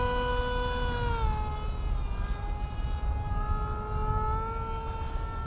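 Electric motor and propeller of an FRC Foamies F-16 MK1 foam RC park jet whining in flight at a distance. The pitch holds steady, dipping slightly about a second in.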